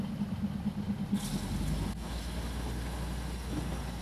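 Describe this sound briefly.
Diesel train engine idling steadily with a low hum.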